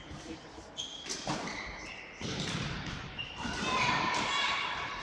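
Floorball play in an echoing sports hall: sharp knocks of sticks and the plastic ball and running feet on the hall floor, getting busier and louder about halfway through.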